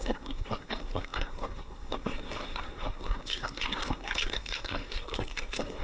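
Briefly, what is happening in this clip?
Close-miked chewing and biting of spicy braised abalone, a dense run of small wet clicks and smacks.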